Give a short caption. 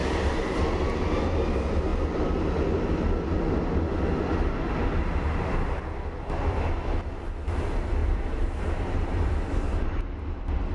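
Four-engined Airbus A340-600 jet engines running at high power for takeoff: a loud, continuous low rumble.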